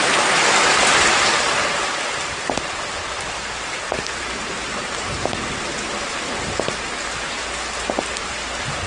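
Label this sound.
rain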